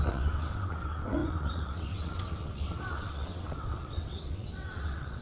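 Birds calling: short, repeated calls that come mostly in the second half, over a steady low hum.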